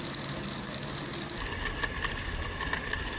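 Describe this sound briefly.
Two stacked fidget spinners spinning in opposite directions: a steady bearing whir with scattered light ticks and rattles.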